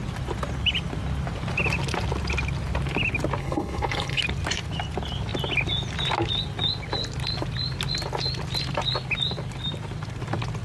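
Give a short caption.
Ducklings peeping continually in short high calls.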